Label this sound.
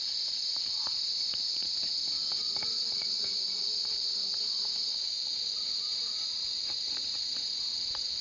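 insects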